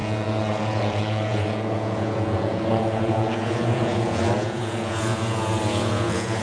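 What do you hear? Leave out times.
Several mini speedway motorcycles racing around the track together, their engines revving up and easing off so the pitch keeps rising and falling, over a steady low drone.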